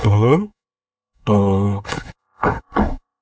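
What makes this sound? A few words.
door knock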